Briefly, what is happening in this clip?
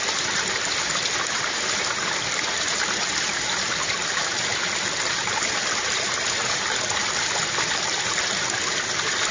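Mountain stream water trickling and splashing down a rock face into a shallow pool, a steady even rush of water.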